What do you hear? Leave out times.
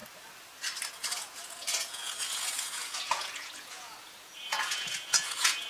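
Raw beef being washed by hand in a metal bowl of water.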